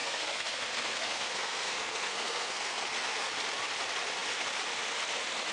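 Shallow river water rushing over rocks, a steady, even hiss with no pauses.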